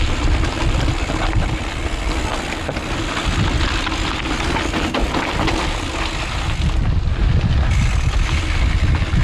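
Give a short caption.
Wind rushing over the microphone as a mountain bike coasts fast downhill on a dirt trail, with the tyres rumbling and the bike rattling over bumps.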